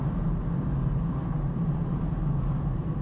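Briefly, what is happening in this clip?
Steady low rumble of tyre and engine noise heard inside a car's cabin as it drives along a city road.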